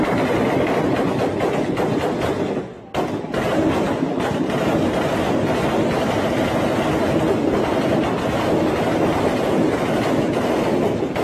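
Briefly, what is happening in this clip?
Heavy automatic gunfire, shots packed so closely they run together into one continuous clatter.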